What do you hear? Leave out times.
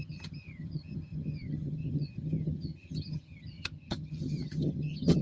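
A hoe chops into soil.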